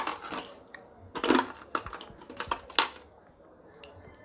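Boiled crab shell cracking and crunching as it is bitten and broken apart by hand to get at the meat, in three crackling bursts, the loudest about one and a half seconds in.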